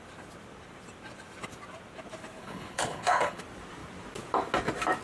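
Metal clinks and clatter of a dismantled small generator engine's parts being handled and set down on a workbench: a quick cluster of sharp, briefly ringing clinks about two and a half seconds in, and another about a second and a half later.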